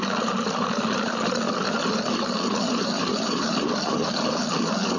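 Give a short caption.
Countertop blender running at full speed, grinding soaked almonds with water into almond milk.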